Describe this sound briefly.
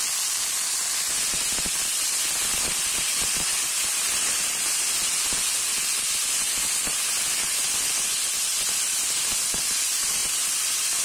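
Cut long beans sizzling steadily in hot oil in a nonstick wok as they are stir-fried with garlic and onion. Light, scattered taps of a wooden spatula against the pan come through the hiss.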